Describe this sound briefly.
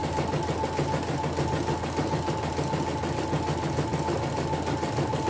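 Computerized home embroidery machine stitching a design: a fast, steady needle rattle over a motor whine.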